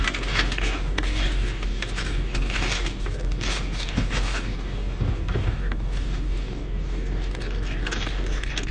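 Paper fast-food wrappers and bag crinkling and rustling as food is unpacked, over a steady low hum inside a car.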